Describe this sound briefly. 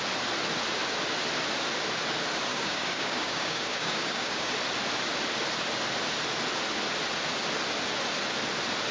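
Steady, even rushing hiss of rain and falling water.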